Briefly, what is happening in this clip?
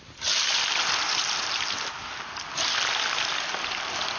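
Thin-cut potato sticks going into hot oil in a steel pan over a wood fire.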